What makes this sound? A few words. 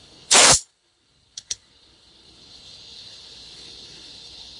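air blow gun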